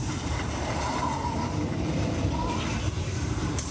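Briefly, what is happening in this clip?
Steady, loud rumble of a dark ride's robotic-arm ride vehicle moving along its track.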